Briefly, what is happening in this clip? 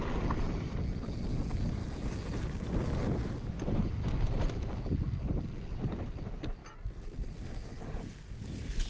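Wind rushing over an action camera's microphone while a mountain bike rolls fast downhill over gravel and grass, its tyres crunching with scattered knocks and rattles from the bike.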